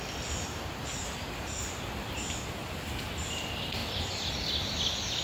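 Songbirds chirping in the background: short, high chirps repeating every half second or so over a steady outdoor hiss.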